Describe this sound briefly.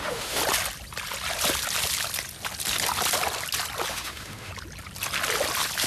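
Hands sloshing and splashing through shallow muddy water, churning the mud in irregular strokes.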